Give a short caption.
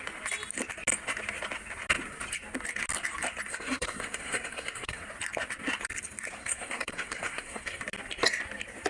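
Bare hand squeezing and mixing cooked rice with curry on a tray: soft wet squishing with many small sticky clicks.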